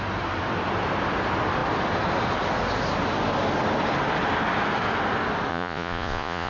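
Steady rushing noise of distant vehicles, swelling about halfway through and easing off toward the end.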